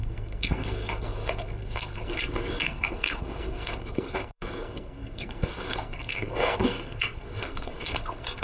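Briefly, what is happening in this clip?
Fingers squishing rice into oily chicken curry gravy on a steel plate, with wet chewing and lip smacks. Irregular small clicks and squelches throughout, with a couple of louder wet bursts.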